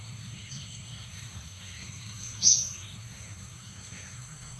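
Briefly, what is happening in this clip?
A bird calling over and over.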